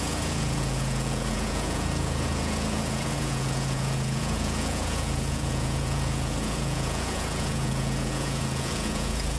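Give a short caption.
Gas-engine pressure washer running steadily under load, feeding a rotary surface cleaner spraying concrete, with a constant hiss over the engine note.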